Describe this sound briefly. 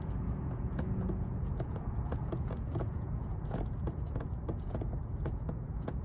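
Gloved hands working the idle air control valve loose from under the throttle body in an engine bay: many small scattered clicks, taps and rustles of plastic and metal parts.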